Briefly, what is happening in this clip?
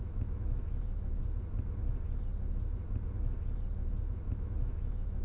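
Steady low rumble of a moving road vehicle heard from inside its cabin, with a faint steady hum running through it.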